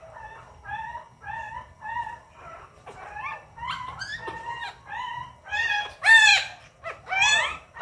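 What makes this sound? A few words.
puppy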